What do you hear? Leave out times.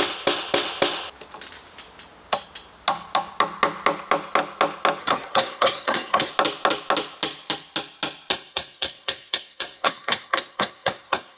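Metal-headed hammer striking a wooden peg and a wood chisel cut into a timber post joint.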